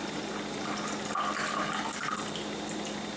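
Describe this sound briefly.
Coffee pouring and dripping from a glass French press into a mug, faint over a steady hum.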